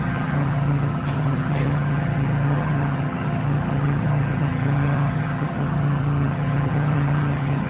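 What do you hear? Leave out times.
Steady low machine hum of the SST 2200 Turbo vacuum furnace running, with its vacuum pump holding the chamber under vacuum during the cool-down segment of a process.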